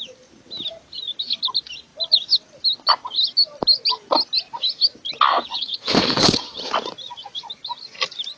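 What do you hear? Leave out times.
A brood of young chicks peeping without pause in short, high, rapid cheeps, with a mother hen clucking low among them.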